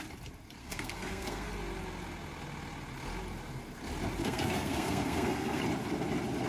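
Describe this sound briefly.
Light tipper dump truck's engine running with its bed raised over a gravel pile.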